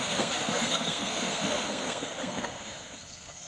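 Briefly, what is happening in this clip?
Water splashing as a person runs and wades through shallow river water.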